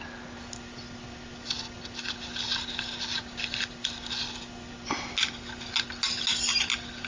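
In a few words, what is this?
hand tool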